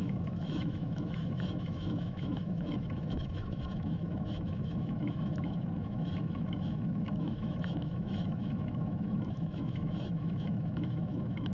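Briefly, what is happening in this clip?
Steady low rumble of wind buffeting the camera's microphone while cycling, loud and unbroken.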